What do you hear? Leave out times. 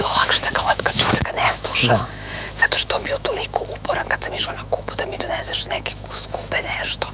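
Whispered conversation between two women, low voices going on throughout.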